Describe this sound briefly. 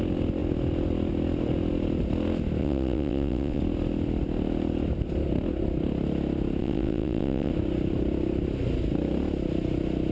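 Honda XR400's air-cooled single-cylinder four-stroke engine running as the dirt bike is ridden off-road, heard close up from the bike.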